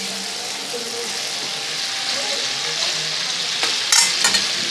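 Food frying in a pan of hot oil, a steady sizzle, stirred with a metal skimmer. A few sharp clicks come near the end as the skimmer knocks against the pan.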